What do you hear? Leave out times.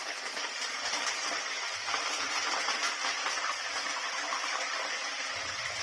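Curry leaves and slit green chillies frying in hot gingelly oil in a steel kadai for a tempering: a sharp burst of sputtering as the leaves go in, settling into a steady, dense crackling sizzle.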